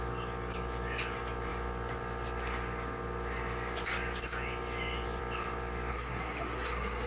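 Steady low electrical hum, with faint clicks and rustles of a playing card being handled and spun between the hands, two sharper clicks about four seconds in.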